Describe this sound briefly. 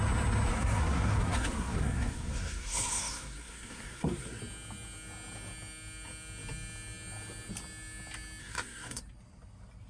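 1989 12-valve Cummins 5.9-litre inline-six diesel idling steadily.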